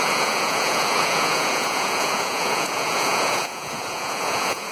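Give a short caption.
Heavy rainstorm: torrential rain and wind make a steady, loud rushing hiss.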